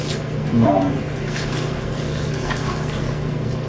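A small cardboard box being handled and opened by hand: faint scrapes and rustles, with one sharp click near the end, over a steady low hum.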